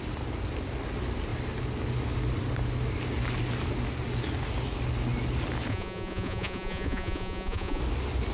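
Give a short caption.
Steady heavy rain falling through the tree canopy, a constant hiss with many small drops ticking on leaves.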